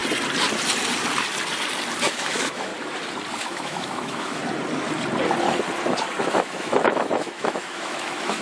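Wind buffeting the microphone over water splashing and sloshing alongside a fishing boat. A louder low rumble sets in near the end.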